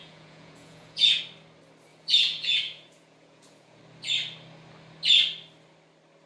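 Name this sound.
budgerigar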